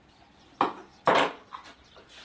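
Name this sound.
table knocks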